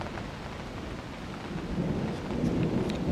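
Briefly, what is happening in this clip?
Thunder rumbling after a lightning flash, over steady rain.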